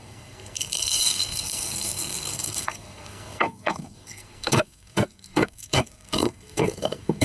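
Whole peppercorns and coriander seeds poured into a wooden bowl, a rattling hiss lasting about two seconds. Then a run of sharp wooden knocks, about two a second: a wooden pestle pounding the spices in a wooden mortar.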